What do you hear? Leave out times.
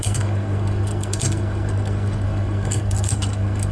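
Shattered iPhone X back glass being picked and chipped away with tweezers: irregular sharp clicks and ticks of glass fragments, over a steady low hum.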